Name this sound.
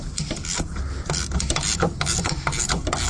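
ratchet wrench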